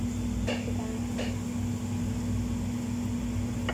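A metal serving spoon scrapes and taps a few times in a pot of fried rice, over a steady low machine hum.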